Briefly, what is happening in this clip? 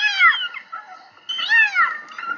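A kitten meowing over and over.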